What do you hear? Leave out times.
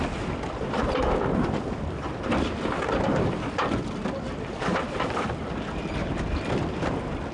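Wind buffeting the microphone and water rushing and splashing aboard a sailing yacht under way, broken by irregular sharp slaps and knocks.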